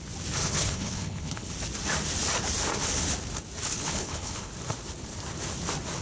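Dry grass and leaf litter rustling in irregular bursts as a handful of dry grass is gathered and stuffed away by hand.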